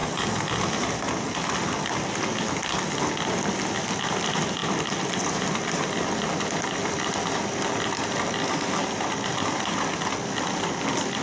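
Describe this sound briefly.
Model railway train running round the track: a faint steady whirr with many small irregular clicks from the wheels running over the track, as the circuit is tested with power on.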